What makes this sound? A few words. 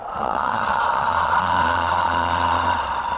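lion breath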